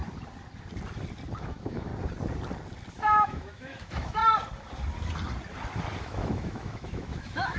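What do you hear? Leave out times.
Low rumble of a boat's motor running at slow speed as the boat eases into its dock slip, with wind buffeting the microphone.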